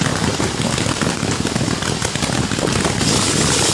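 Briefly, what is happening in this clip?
Low-noise category F2 garden firework fountain burning, a steady fizzing crackle of many small sparks.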